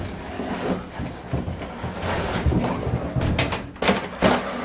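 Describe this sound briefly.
Rustling and handling noises with several sharp clicks and knocks, from balloons, a cake box and cards being carried and shifted about.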